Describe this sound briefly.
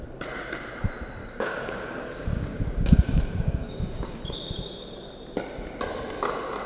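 Pickleball rally: a series of sharp pops as paddles strike the hollow plastic ball, with the ball bouncing on the hard court, echoing in a large hall.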